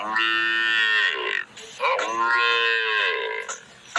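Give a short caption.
A young calf mooing loudly in long, drawn-out calls.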